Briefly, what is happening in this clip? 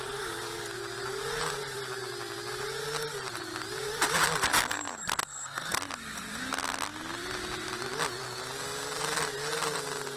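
Mini FPV quadcopter's four ZMR1804 2400kv brushless motors spinning 5-inch three-blade props, recorded by the onboard camera, whining with a pitch that rises and falls with the throttle.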